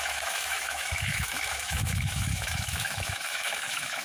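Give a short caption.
Small piau fish frying in hot oil in a metal pot over a wood fire: a steady sizzle.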